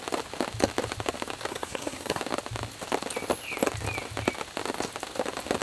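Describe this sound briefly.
Rain falling in a dense patter of many small drops.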